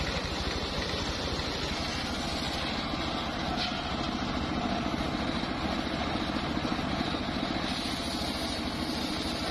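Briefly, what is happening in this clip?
Large circular sawmill blade ripping lengthwise through a mahogany beam, the machine running steadily under the cut.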